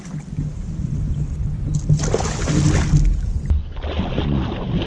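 Hooked northern pike thrashing at the water's surface beside the boat, with two bursts of splashing, one right at the start and another about two seconds in.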